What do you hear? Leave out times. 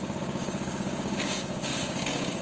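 Homemade mini tractor's engine running steadily with an even, rapid firing beat while the tractor eases backward with its loaded trailer.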